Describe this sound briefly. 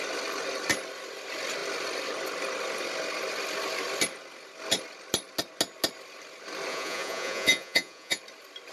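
Hand hammer striking hot steel on an anvil in short groups of sharp blows, with pauses between them. A steady machine hum runs underneath.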